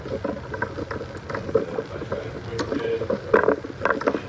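Indistinct murmur of voices in a large room over a steady background hiss, with several sharp knocks, the loudest about three and a half seconds in.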